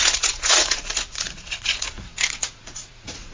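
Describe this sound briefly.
Pack wrapper of a Panini Certified football card pack being torn open and crinkled, with light clicks of cards being handled.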